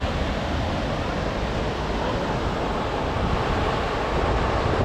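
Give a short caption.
Ocean surf washing onto a beach, with wind buffeting the microphone.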